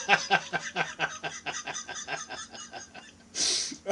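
A man's rapid, breathy laughter through tears, about five short pulses a second that fade away over some three seconds. Near the end comes a sharp intake of breath.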